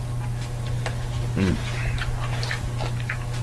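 Scattered light clicks and ticks of a fork working at a salad, with a closed-mouth "mm" about one and a half seconds in. A steady low hum runs underneath.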